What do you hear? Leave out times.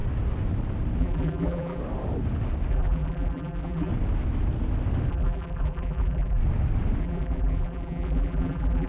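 Aprilia RX enduro motorbike riding along at road speed.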